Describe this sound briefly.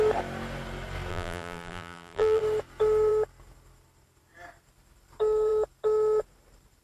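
Outgoing phone call ringing tone (ringback) from a phone's loudspeaker.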